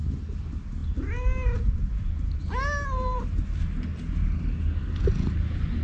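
Ginger stray cat meowing twice, about a second and a half apart, the second call a little longer.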